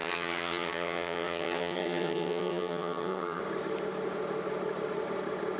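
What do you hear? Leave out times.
Mercedes-Benz 250 GD Wolf's OM602 five-cylinder prechamber diesel idling steadily.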